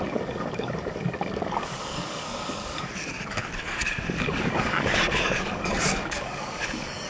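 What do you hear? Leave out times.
Scuba regulator breathing heard underwater.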